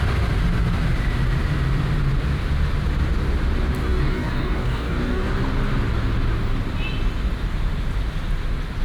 同心園, Miaoli City, Miaoli County - in the Park
Traffic sound, Bird call, The train runs through, Dog sounds
Miaoli City, Miaoli County, Taiwan, 22 March 2017